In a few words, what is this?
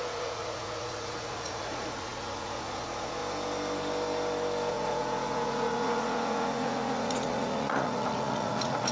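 hammer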